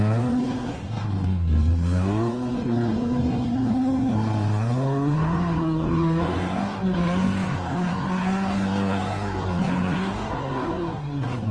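Off-road 4x4's engine revving up and down again and again, its pitch rising and falling every couple of seconds.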